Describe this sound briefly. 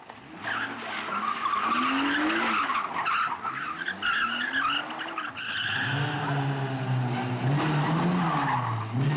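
Competition cars, BMW 3 Series sedans among them, driven hard on a dusty course. Their engines rev up and drop back again and again through the turns, and the tyres skid and squeal.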